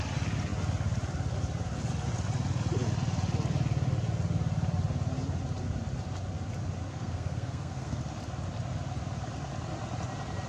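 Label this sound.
vehicle engine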